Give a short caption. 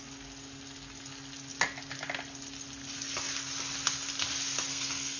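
Pork cubes sizzling in oil in a wok while a metal ladle stirs them, scraping and knocking against the pan.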